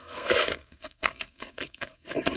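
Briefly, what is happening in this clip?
Close-miked mukbang eating sounds of octopus eggs and boiled giant octopus: crackly, sticky chewing and handling noises.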